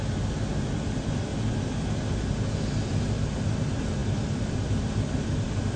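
Steady low rumble and hiss of room background noise, even throughout, with no distinct events.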